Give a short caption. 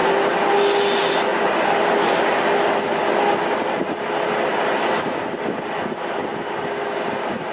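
Steam locomotive being turned on a railway turntable.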